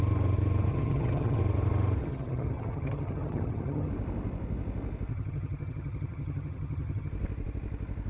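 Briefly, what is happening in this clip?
Kawasaki Ninja 300's parallel-twin engine being ridden.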